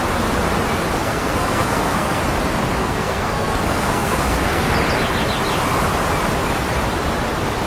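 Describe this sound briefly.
Steady wash of wind and distant town traffic noise, with soft swells and no distinct sound standing out.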